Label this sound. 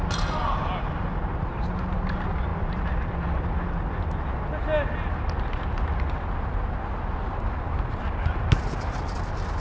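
football kick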